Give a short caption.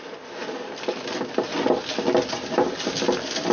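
Plastic clicking and rattling as the parts of a Russian 16-35-100PRO film-developing double spiral are fitted and turned by hand.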